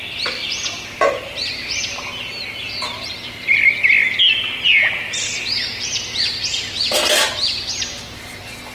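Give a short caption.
Small birds chirping in repeated bursts of rapid high notes, with a few sharp clinks of a spoon or spatula against metal cookware.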